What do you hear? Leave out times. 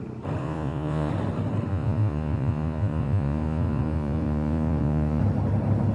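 Diesel locomotives passing close at low speed.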